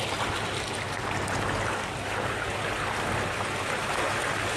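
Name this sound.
vehicle engine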